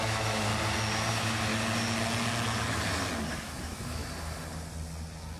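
Electric lift rotors of a JOUAV DJ-25 hydrogen VTOL drone hovering down to land: a steady hum of several tones over rushing air. About three seconds in, at touchdown, the sound drops and the rotors wind down.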